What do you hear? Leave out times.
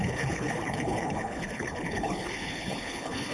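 Underwater sound heard through a camera housing.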